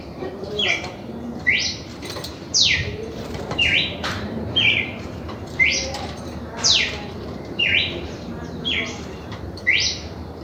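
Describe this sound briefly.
Red-crested cardinal singing.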